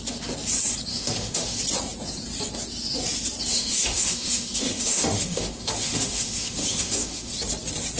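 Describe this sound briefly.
Footfalls and scuffs of footwork on a ship's deck, over a steady low hum and a high hiss.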